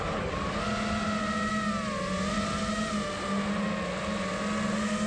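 Five-inch iFlight Nazgul Evoque F5 freestyle FPV quadcopter's brushless motors and propellers whining steadily, the pitch wavering up and down with throttle changes.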